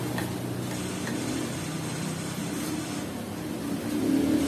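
Steady low hum of vehicle engines running in passing street traffic, with a few faint clicks of cutlery on plastic plates.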